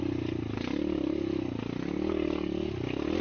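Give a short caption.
Kawasaki KLX 150's single-cylinder four-stroke engine revving up and down as the dirt bike is ridden along a rough, rocky trail. Knocks and rattles come through as it goes over the uneven ground.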